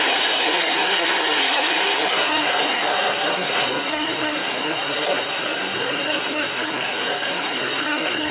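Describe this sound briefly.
Metal lathe running steadily with a tool in the toolpost cutting the face of a gear on an arbor.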